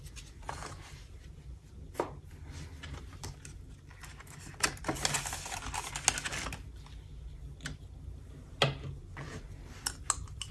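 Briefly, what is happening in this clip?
Canadian polymer banknotes and a clear plastic binder envelope being handled: faint crinkling and rustling with scattered light clicks.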